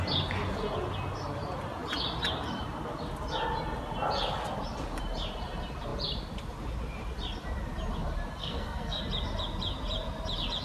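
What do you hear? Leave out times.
Small birds chirping in short high notes again and again.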